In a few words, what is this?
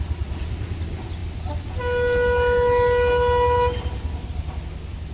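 train horn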